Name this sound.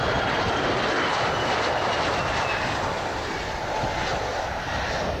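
jet engine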